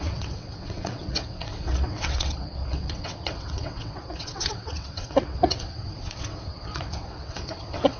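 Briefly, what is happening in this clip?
Chickens clucking, with many short sharp clicks of clam shells and other eating by hand.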